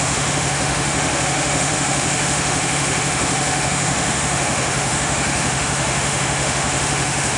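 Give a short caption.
Large log band saw running, its blade cutting through a giant teak log with a steady hiss over the machine's hum.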